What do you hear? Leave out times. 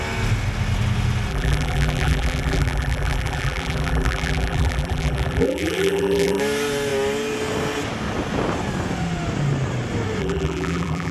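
Polaris XLT 600 snowmobile's three-cylinder two-stroke engine running steadily at low speed.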